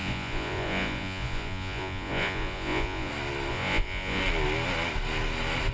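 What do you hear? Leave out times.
Honda CRF150R's single-cylinder four-stroke engine on a motocross track, revs climbing and dropping again and again as the bike is ridden hard through the gears. A few sharp knocks come through along the way.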